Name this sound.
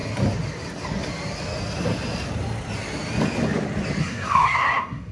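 toy car wheels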